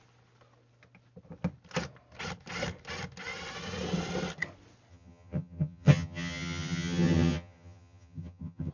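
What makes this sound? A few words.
trim removal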